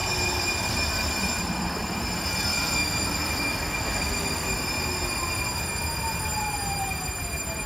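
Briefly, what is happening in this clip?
Tide light-rail train, a Siemens S70 electric tram, passing close by on street track.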